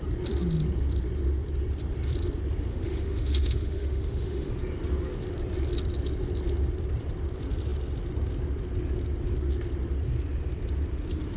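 A vehicle running with a steady low rumble and a constant hum, with light rattles and clicks throughout.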